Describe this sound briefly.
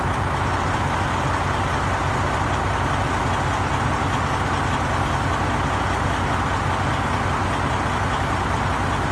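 Heavy diesel truck engine idling steadily, a constant low rumble with no change in speed.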